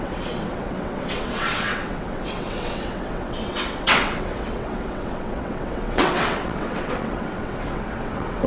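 Steady hum of a small food shop's room ambience, with a handful of short clatters and rustles. The sharpest comes about midway.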